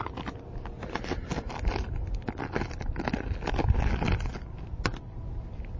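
Thin plastic packaging bag crinkling as piston rings are pulled out of it: a run of irregular crackles that dies down about four and a half seconds in.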